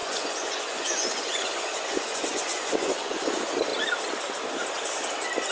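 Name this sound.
outdoor ambience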